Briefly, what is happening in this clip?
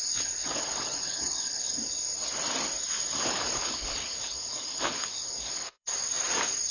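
A steady, high-pitched chorus of insects.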